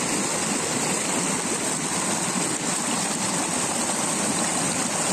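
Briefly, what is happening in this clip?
Shallow rocky mountain stream rushing and splashing over boulders and small cascades, a steady rush of water.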